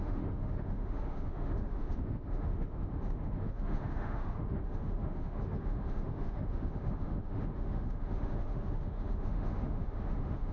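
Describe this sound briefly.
Steady engine and road noise of a vehicle driving at road speed, heard from inside the cab, heavy in the low end with a faint steady hum.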